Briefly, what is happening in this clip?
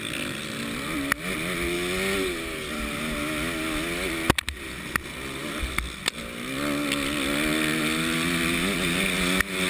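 Motocross bike engine revving up and dropping back over and over as the rider accelerates and shifts through the gears, with wind noise on the helmet camera and a few sharp knocks.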